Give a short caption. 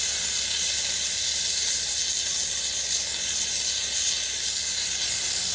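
Long-handled gas cutting torch hissing steadily as its flame and oxygen jet cut through a steel sheet pile, with a low steady hum underneath.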